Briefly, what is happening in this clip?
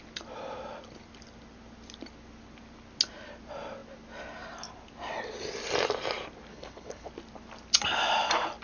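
A man chewing a mouthful of soup-soaked dumpling close to a microphone: wet mouth sounds.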